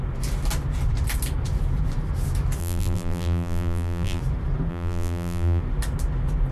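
Gloved hands handling trading cards and plastic sleeves: light rustling and scattered small clicks, with two sharper taps close together near the end. A steady low hum runs underneath.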